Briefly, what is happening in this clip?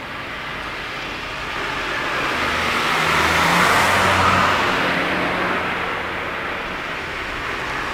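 Road traffic: a car passes.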